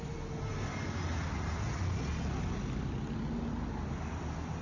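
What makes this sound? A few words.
road traffic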